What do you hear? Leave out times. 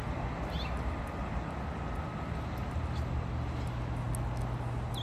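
Outdoor rail-yard ambience: a steady low hum over a wash of background noise.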